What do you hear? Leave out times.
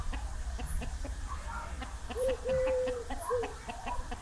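Domestic hens clucking.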